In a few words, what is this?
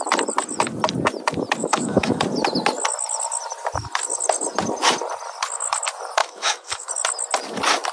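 knocking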